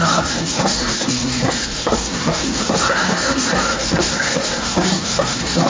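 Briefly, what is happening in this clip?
Micro hexapod robot walking on a plywood board: its cheap HexTronik micro servos whirring and grinding as the legs move, and its feet tapping and scraping on the wood in quick, irregular ticks.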